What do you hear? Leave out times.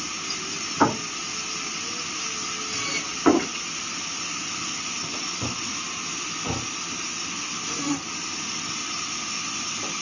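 Vertical sawmill bandsaw running steadily.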